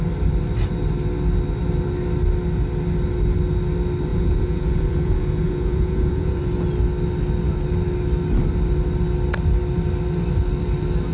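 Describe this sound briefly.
Airbus A320 taxiing, heard from inside the cabin over the wing: the engines at taxi power give a steady low rumble with a steady hum running through it, and a few faint clicks.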